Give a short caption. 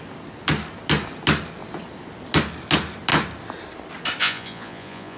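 Hammer blows on masonry, chipping out concrete and tile.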